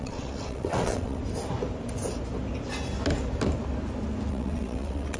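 Bowls set down on a serving tray: a clack about half a second in, then two clacks close together midway, over a steady low rumble.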